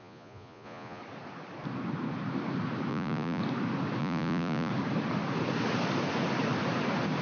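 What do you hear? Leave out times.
Wind blowing.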